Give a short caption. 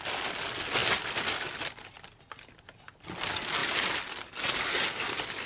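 Thin plastic bag crinkling and rustling as it is pulled off a new brake disc, in irregular bursts with short pauses.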